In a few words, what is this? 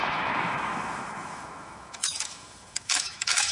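rifle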